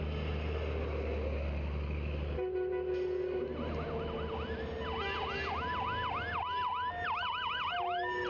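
A semi truck's diesel engine running loudly as it passes, then an ambulance siren sounding from about three and a half seconds in, in a repeated rising-and-falling wail that switches to a faster yelp near the end.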